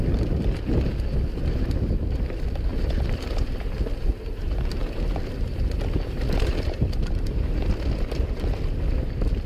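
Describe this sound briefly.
A mountain bike rolling fast down a rocky dirt trail: tyres crunching over dirt and stones, with a constant run of rattles and knocks as the bike hits bumps, under a low rumble of wind on the microphone.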